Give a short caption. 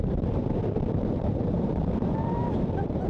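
Strong wind buffeting the microphone.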